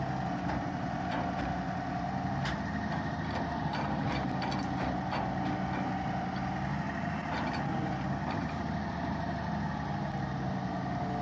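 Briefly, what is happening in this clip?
Hitachi EX200 long-reach excavator's diesel engine running steadily, its pitch wavering as the arm works, with occasional sharp knocks from the bucket and arm digging the ditch bank.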